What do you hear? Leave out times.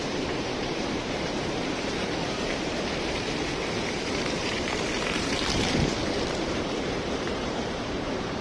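Water pouring off a rock overhang and splashing onto a wet stone path.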